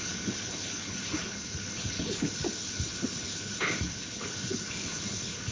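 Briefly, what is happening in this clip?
Pembroke Welsh corgi puppies play-wrestling on a wooden floor: scattered scuffles and claw clicks and a few short puppy noises over a steady hiss.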